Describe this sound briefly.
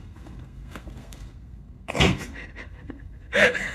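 A golden retriever panting, broken by a few short loud sounds.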